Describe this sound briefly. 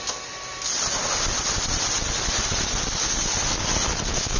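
DS4007 twin-shaft e-waste shredder's toothed cutters crunching and cracking rigid plastic sheets in a dense run of snaps.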